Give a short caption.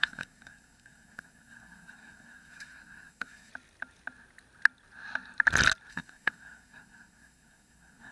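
Legs in waders wading through shallow seawater: water sloshing and splashing around them with each step, in irregular strokes, some louder than others.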